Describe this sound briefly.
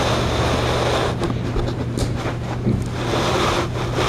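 Battery-powered toy Thomas the Tank Engine running along plastic toy track with two wagons in tow: a rattling running noise that swells as the train passes close and eases off.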